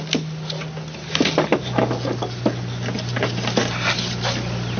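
Metal parts of a disassembled Hydro Gear PW hydrostatic pump being handled and moved, giving scattered light clicks and clinks, over a steady low hum.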